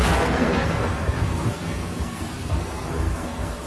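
Intro of a sped-up hip hop track: a low rumble and hiss like thunder and rain, starting abruptly and slowly fading.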